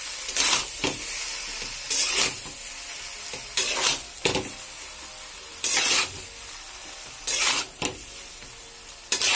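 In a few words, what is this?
spatula stirring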